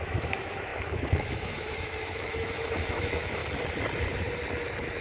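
Mountain bike rolling fast down a paved road: tyre noise on the tarmac and wind rumble on the camera microphone, with a steady hum running through it and a single bump about a second in.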